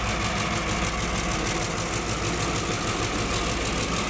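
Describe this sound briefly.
Two TasRail DQ class diesel locomotives hauling an empty ballast train.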